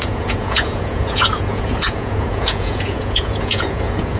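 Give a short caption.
People chewing and crunching crispy deep-fried pork (bagnet and crispy pata).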